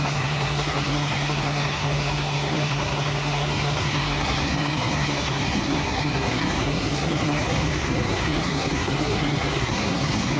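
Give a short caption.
Mobile rice mill running steadily under load: the engine drives a Yanmar HW60 husker and a Daichi N70 polisher while paddy passes through, giving an even machine hum with a strong low drone.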